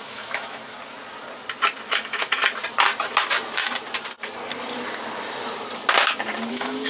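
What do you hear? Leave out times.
Steel square tubing and metal measuring tools being handled on a wooden workbench: irregular sharp metallic clinks and knocks, some ringing briefly, with quieter scraping and rattling between them.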